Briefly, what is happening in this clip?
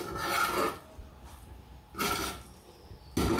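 Perforated metal spoon scraping through cooked rice and against a rice cooker's metal inner pot as the rice is stirred: a few short scraping strokes.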